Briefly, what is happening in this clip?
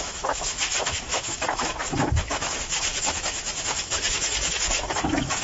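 Paint roller on an extension pole rolling wet water-based paint over a wall: a faint, rapid rasping rub.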